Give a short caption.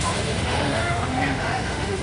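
Busy street sound: several people talking over a motor vehicle engine running nearby.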